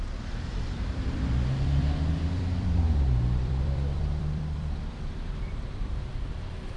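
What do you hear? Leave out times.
Road traffic on a town street: car engines and tyres going by.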